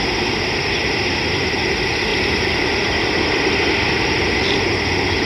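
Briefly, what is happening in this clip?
Steady hiss of open bush ambience.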